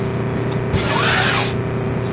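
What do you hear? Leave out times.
Handling at a craft table.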